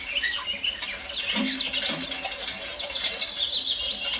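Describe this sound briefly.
Small birds chirping and twittering: a dense run of short, quick high calls.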